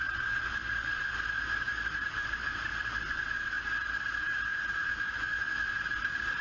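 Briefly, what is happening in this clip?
Twin propeller engines of a small plane running with a steady high drone as it flies low over a river.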